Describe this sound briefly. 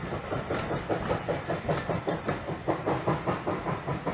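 Bagnall steam saddle tank locomotives and their coaches passing and drawing away: a rhythmic beat of exhaust and wheels clicking over rail joints, fading steadily.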